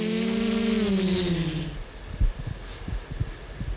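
Quadcopter's electric motors and propellers buzzing, the pitch rising slightly and then falling as it fades out about two seconds in. A single thump follows about half a second later.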